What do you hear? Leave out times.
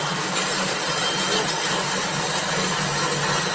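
Coconut-coir spinning machine running steadily, its belt-driven spindles and pulleys turning as coir fibre is twisted into rope and wound onto a reel.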